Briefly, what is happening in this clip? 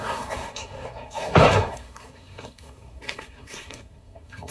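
Close-up mouth sounds of a person eating chicken wings.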